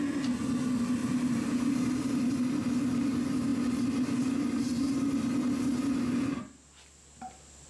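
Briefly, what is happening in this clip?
Gas burner of a metal casting furnace running at full flame while the furnace preheats, a loud steady rush with a faint steady whistle above it.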